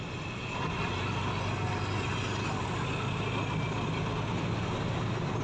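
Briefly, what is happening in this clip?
Large truck on the move, heard from inside its cab: steady engine and road noise.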